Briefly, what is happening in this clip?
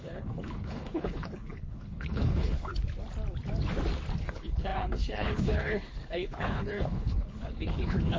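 Wind buffeting the microphone and choppy water slapping against the hull of a bass boat: an uneven low rumble that swells and dips.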